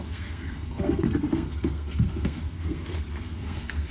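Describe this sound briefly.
Slippers and lace-up boots being stepped out of, picked up and set down on a hard floor.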